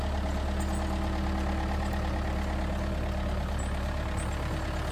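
1981 Case 995 David Brown tractor's 58-horsepower diesel engine running steadily at an even speed, with no revving.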